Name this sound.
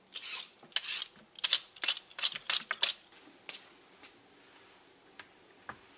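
water tap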